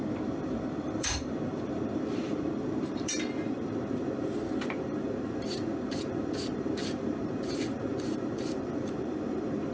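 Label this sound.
hammer on anvil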